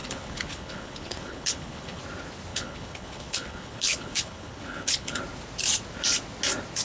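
Hand cutting tool snipping at electrical cable: a string of sharp clicks and short, hissy snips, coming closer together and longer in the second half.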